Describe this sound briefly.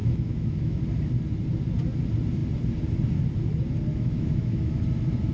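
Jet airliner cabin noise during descent: a steady low rumble of engines and airflow heard inside the cabin at a window seat.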